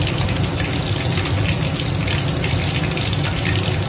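Cornflake-coated fish pakoras deep-frying in hot oil in a steel kadhai: a steady sizzle full of fine crackles over a low steady hum. The pieces are near the end of frying, well coloured and almost done.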